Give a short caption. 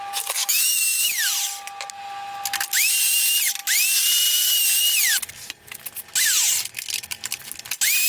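Metal-cutting band saw running through rectangular steel tubing: a high steady motor whine that starts and stops again and again, falling in pitch each time it stops.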